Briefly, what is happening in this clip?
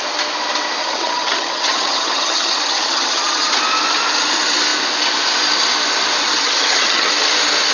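Chiltern Railways Class 168 diesel multiple unit running on the station approach tracks: a steady diesel drone with a held hum, growing louder as the train comes close.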